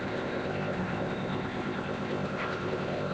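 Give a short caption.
Diesel dump truck engine running steadily while the bed is raised on its hydraulic hoist, with a thin high whine above the engine note.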